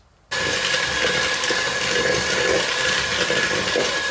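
Electric hand mixer switched on about half a second in and running steadily with a constant whine, its beaters churning butter into chocolate cookie-dough mix in a plastic bowl, with a couple of louder knocks.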